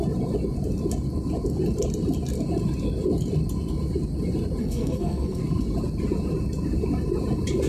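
Steady low rumble of a jet airliner's engines and rushing air heard inside the passenger cabin during the climb after take-off, with a faint steady hum above it.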